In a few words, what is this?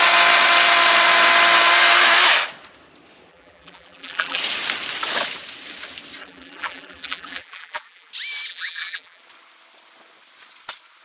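chainsaw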